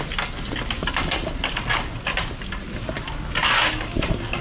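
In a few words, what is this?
footsteps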